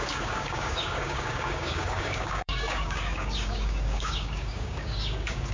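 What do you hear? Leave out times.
Water dripping and trickling from wet fresh rice noodles as they are lifted by hand out of a basin of water and laid in coils, with small birds chirping in the background.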